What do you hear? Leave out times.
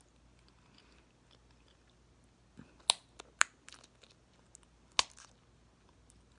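Close-miked chewing of popping gum: wet mouth sounds with sharp, irregular pops and clicks, some much louder than others.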